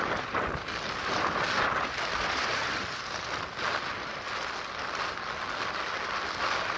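Strong wind blowing over a phone microphone: a steady rushing noise with irregular low buffeting rumbles.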